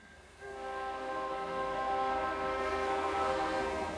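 Air horn of a CSX diesel freight locomotive sounding one long chord-like blast. It starts about half a second in and dies away near the end, over the low rumble of the approaching locomotives.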